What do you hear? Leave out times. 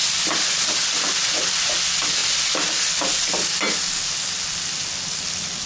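Chopped onion sizzling in oil in a nonstick wok, stirred with a wooden spatula that clicks and scrapes against the pan.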